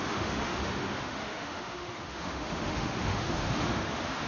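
Sea surf washing on a beach, a steady rushing noise that eases a little and swells again, with wind buffeting the microphone.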